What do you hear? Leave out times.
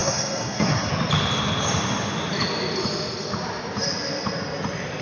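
Sneakers squeaking on an indoor futsal court as players run and turn: many short, high squeaks.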